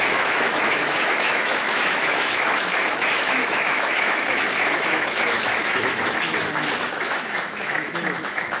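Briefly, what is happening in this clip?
Audience applauding: a loud burst of clapping that starts at once and holds steady.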